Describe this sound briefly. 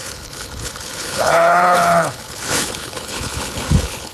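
Clear plastic garbage bag stuffed with fresh-cut grass crinkling as it is squeezed and handled.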